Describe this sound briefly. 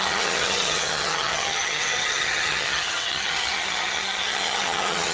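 EGO Power+ cordless power head spinning its 22-inch bristle brush attachment through dry, matted lawn grass: a steady electric motor whir over a brushing hiss.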